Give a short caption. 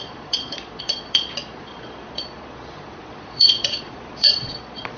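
Metal spoon clinking against a glass jar as sauce is scooped out.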